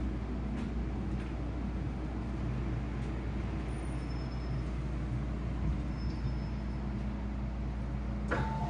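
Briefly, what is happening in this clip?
MTR M-Train electric multiple unit slowing along a station platform and stopping, heard from inside the car: a steady rumble of wheels and traction motors with a low hum.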